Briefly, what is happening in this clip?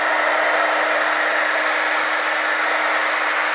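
Embossing heat gun blowing steadily, a continuous rush of hot air with a steady hum under it, as it melts and sets embossing powder.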